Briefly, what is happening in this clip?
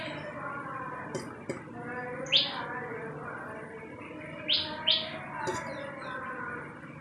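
Tailorbird calling: loud, sharp notes that fall in pitch, given in short runs of one to three, about eight in all, over softer background chatter of other birds.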